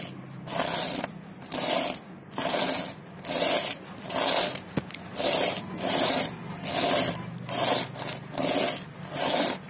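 Small teak wood block hand-sanded on flat sandpaper: about a dozen rasping back-and-forth strokes, roughly one a second, stopping near the end.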